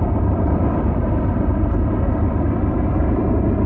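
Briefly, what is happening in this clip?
Medevac helicopter approaching in flight.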